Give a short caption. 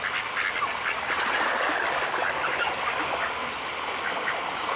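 Waterfowl calling.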